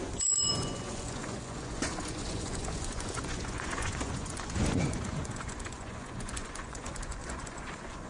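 Bicycle rolling along a street: steady road noise with scattered rattling clicks, and a brief metallic ringing tone under half a second in.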